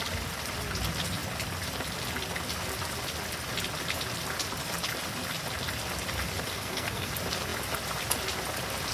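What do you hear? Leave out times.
Steady heavy rain from a thunderstorm, with many individual drops tapping on surfaces.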